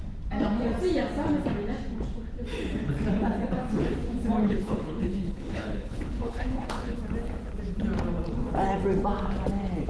Quartier des Bruyères, Ottignies-Louvain-la-Neuve, Belgique - End of a course
End of a course, students are discussing and go away to the next course.